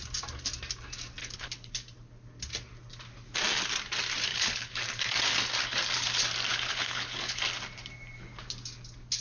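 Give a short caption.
Cheese being grated on a metal grater over aluminium foil.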